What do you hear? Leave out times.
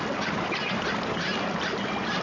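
Nightingale singing.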